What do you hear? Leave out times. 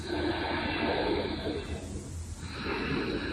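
A woman's slow, deliberate breathing held through a yoga pose.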